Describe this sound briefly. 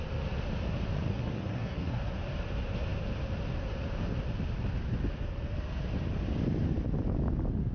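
Airflow buffeting a wing-mounted camera's microphone during hang glider flight: a steady low rush of wind noise with a faint steady tone running through it.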